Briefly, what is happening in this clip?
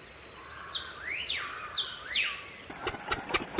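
A layered countryside soundtrack. Chirping calls come first.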